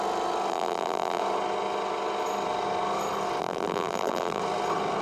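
Hydraulic press power unit running with a steady hum while its ram begins pressing a cylinder liner into an engine block.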